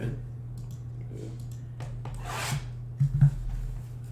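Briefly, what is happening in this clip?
Hands handling a cardboard trading-card box on a table.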